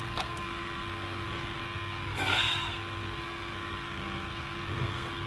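Steady electric hum, with a faint click just before one second and a short scratchy burst about two and a half seconds in.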